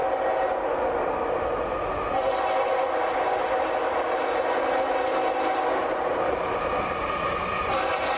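Diesel freight locomotive's air horn sounding long blasts, several notes at once, as the train approaches, with a low rumble of the train beneath. The horn chord shifts about two seconds in and again near the end.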